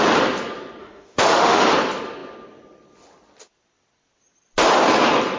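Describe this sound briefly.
Three .380 ACP handgun shots.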